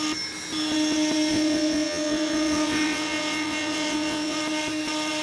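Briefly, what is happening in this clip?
Three-axis CNC machine milling quarter-inch aluminum plate: a steady, high machining whine from the spindle and cutter.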